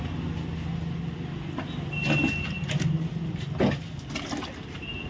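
A steady low engine hum, with a few sharp knocks.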